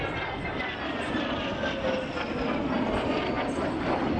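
Jet engine of a CASA C-101 Aviojet trainer passing overhead, a loud roar with a whine that falls steadily in pitch as the jet goes by.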